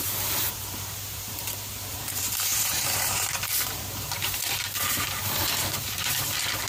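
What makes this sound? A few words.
paper pages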